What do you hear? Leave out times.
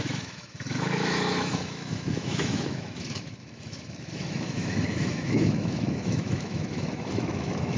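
Road traffic: motor vehicles running past with a horn honking.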